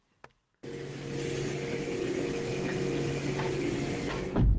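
Self-serve car wash equipment running: a loud, steady hiss over a motor hum that starts abruptly about a second in. It cuts off near the end with a low thump.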